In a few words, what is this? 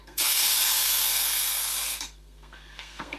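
pressure sprayer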